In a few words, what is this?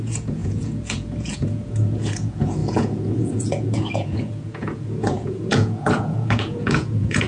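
slime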